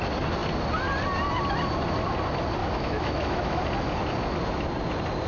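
Test Track ride vehicle running fast on the banked outdoor track: a loud, steady rush of wind and rolling noise, with a thin steady high whine throughout.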